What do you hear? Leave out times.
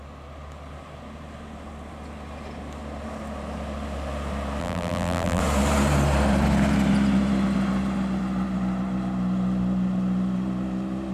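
Two classic cars drive past one after the other. First a Jaguar E-Type roadster's straight-six.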